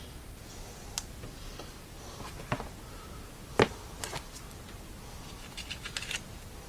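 Hands handling the cardboard packaging of an iPad box: light scattered taps, clicks and paper-board scrapes, the sharpest tap just under four seconds in and a short run of light rustles about six seconds in.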